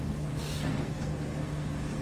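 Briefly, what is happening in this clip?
Electric train running steadily on the JR Wakayama Line, heard from just behind the driver's cab.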